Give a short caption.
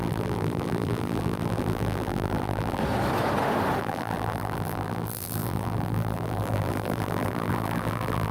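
Road traffic passing.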